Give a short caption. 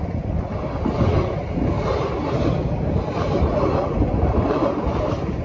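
Diesel locomotive approaching.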